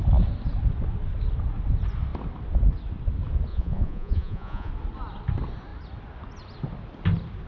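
Outdoor ambience dominated by wind buffeting the microphone, an uneven low rumble that eases in the second half. Voices sound in the background, with a few short high chirps.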